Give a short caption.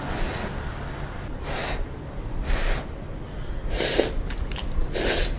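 Close-miked slurping and chewing of instant ramyun noodles.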